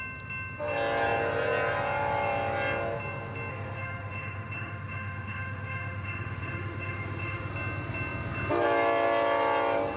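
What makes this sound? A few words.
train horn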